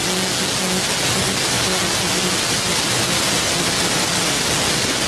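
Modified pulling tractor's engine running flat out while dragging a weight sled, heard as a steady noisy drone with a hissing top and a faint low engine note underneath.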